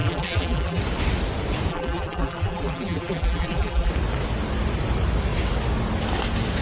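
Steady high-pitched insect chorus over a low rumble, with one sharp click near the end.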